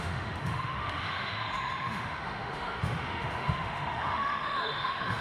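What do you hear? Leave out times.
Volleyball gym noise: many voices of players and spectators calling and cheering over one another, with the thumps of volleyballs being hit and bouncing on the court.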